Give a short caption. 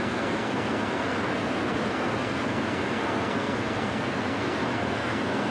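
Floodwater pouring over a dam spillway and churning in the river below: a loud, steady rush.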